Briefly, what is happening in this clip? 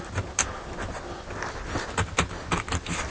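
Handling and assembly noise of a tripod and metal telescopic camera crane: scattered clicks, knocks and light metallic rattles as the parts are fitted together.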